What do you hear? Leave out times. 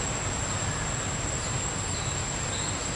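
Forest ambience with an insect holding one steady high-pitched note over a low even background noise.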